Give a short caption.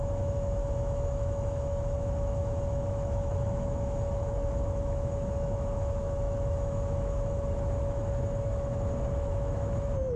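Electric ducted fan of an FMS Futura 80 mm 6S RC jet whining at a steady high pitch over a loud rush of wind noise.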